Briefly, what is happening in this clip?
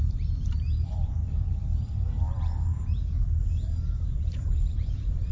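Outdoor background.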